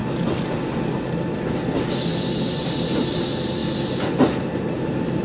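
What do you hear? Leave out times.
KiHa 40 diesel railcar running, heard from inside the car: a steady rumble of engine and wheels.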